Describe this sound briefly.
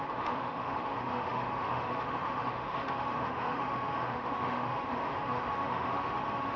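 Steady machine hum: a constant drone with a fainter, higher steady tone over a haze of noise.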